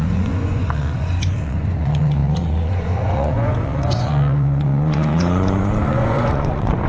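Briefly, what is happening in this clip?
Turbocharged 1JZ VVT-i inline-six in a Nissan 350Z, revving hard while drifting. The engine note climbs and drops again and again over the hiss of tyres on wet pavement.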